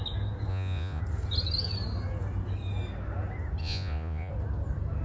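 Small birds chirping in a series of short, high phrases, with one sharper call a little after three and a half seconds in, over a steady low background rumble.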